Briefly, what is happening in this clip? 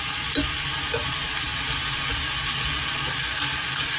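Thin slices of frozen pork belly sizzling in a frying pan, with a few sharp clicks of wooden chopsticks against the pan as the slices are moved.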